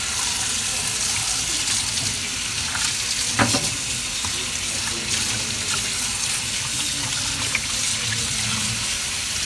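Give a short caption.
Tap water running and splashing onto plastic paint palettes in a stainless steel sink as they are rubbed clean by hand, a steady spattering hiss. A few light knocks as the palettes bump together.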